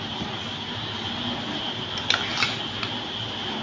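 Steady background hiss with a faint high whine, and two quick clicks in close succession about two and a half seconds in, then a fainter one.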